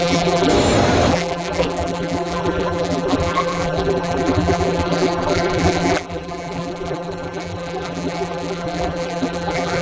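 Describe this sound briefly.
JR East 189 series electric multiple unit at a station platform, its onboard equipment humming steadily.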